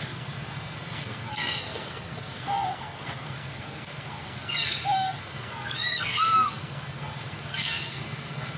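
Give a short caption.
Birds calling.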